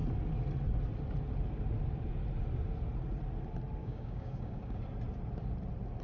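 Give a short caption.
Steady low rumble of a car's engine and road noise heard inside the cabin, easing off gradually.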